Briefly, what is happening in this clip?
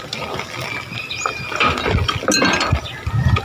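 Hands scooping and packing loose potting soil around seedlings in a tire planter: soft rustles and scattered small knocks.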